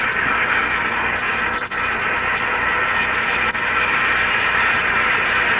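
Bathroom sink faucet running steadily, the water splashing into the basin and over wet hair as it is rinsed, with two brief dropouts.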